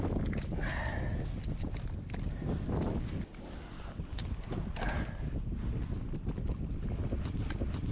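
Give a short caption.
Wind buffeting the microphone in a steady low rumble, with scattered knocks and clicks from handling the fish and the gear aboard the kayak.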